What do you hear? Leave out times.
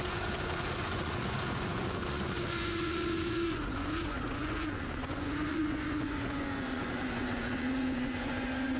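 Onboard sound of a sports motorcycle's inline-four engine at speed on a racetrack, over heavy wind rush.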